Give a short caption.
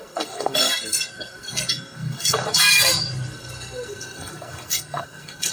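Scattered metallic clinks and knocks as tools and steel tubing are handled.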